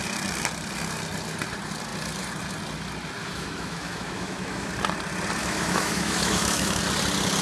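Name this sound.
go-kart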